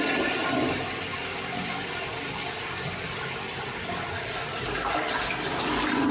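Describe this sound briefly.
Vintage 1936 Crane Mauretania toilet flushing.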